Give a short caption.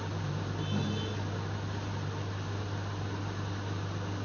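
Steady low electrical hum, with small clicks and taps of metal tools on the work.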